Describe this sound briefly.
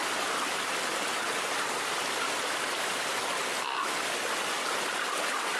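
Stream water running steadily over stones in the shallows.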